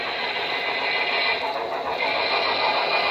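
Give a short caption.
HO-scale Broadway Limited Paragon 3 Y6b steam locomotive model and its freight cars running on the track, a steady hiss and rumble from the locomotive's onboard sound system and the wheels.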